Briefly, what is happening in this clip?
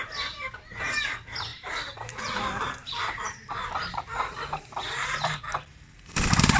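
Domestic chickens clucking on and off, many short repeated calls.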